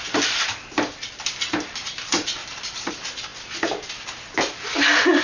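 Footsteps of a toddler shuffling in oversized adult shoes on a tile floor: irregular scuffs and knocks, roughly one or two a second. A brief voice near the end.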